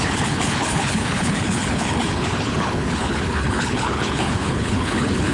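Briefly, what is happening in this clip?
Freight train rolling past, a steady clatter of its cars' wheels on the rails.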